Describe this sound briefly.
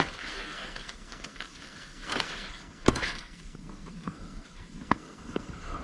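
Slow, irregular footsteps crunching through snow, with a few sharp clicks or snaps.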